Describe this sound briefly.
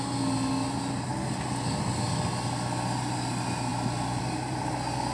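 JCB tracked excavator's diesel engine running steadily as it digs and loads.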